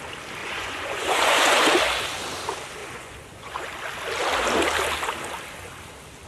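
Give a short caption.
Small waves washing up onto a sandy lakeshore and drawing back, three washes in all.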